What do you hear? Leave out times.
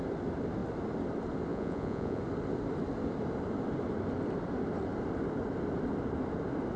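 Steady rushing noise of moving water and surf at a river mouth, even and unbroken.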